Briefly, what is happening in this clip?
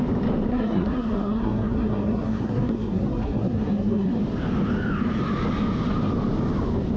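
Intamin launched steel roller coaster train running fast along its track, a steady rumble of wheels on the rails under heavy wind noise on the front-seat microphone.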